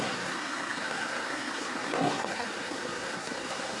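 Aikido breakfalls: a thrown partner's body hitting the foam tatami with a sharp thud at the start, and another thud about two seconds in.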